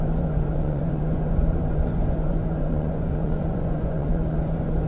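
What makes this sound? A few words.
hum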